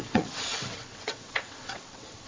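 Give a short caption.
A few faint, scattered knocks and clicks of a small piece of timber being handled and fitted into a wooden roof frame.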